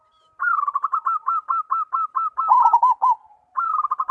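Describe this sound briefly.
Zebra dove (local perkutut) singing its rolling coo, described as a big voice.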